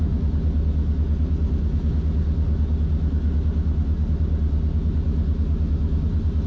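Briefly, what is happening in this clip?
EMD 567 diesel prime mover of a CF7 locomotive running steadily under load as it pulls the train up a grade, heard close up from the locomotive's sand filler hatch.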